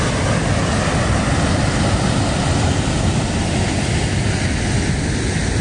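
Waterfall on a river in heavy flow, close up: a loud, steady rush of falling and churning water.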